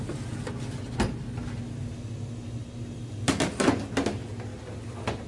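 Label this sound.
kitchen machine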